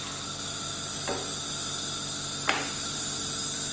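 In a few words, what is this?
dental instruments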